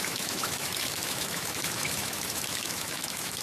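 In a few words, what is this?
rain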